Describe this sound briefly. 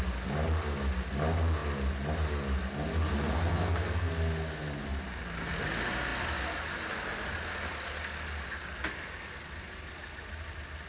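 Suzuki Swift cup race car engine being blipped.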